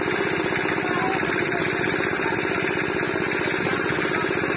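A small engine running steadily with a fast, even beat.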